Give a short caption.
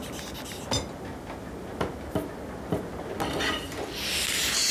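Dishes and cutlery clinking: china plates set down on a table and clattering against each other in a string of separate sharp knocks and clinks, a few ringing briefly.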